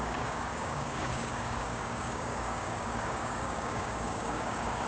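Steady background of a high-pitched insect chorus over a low, even noise floor, with no distinct events.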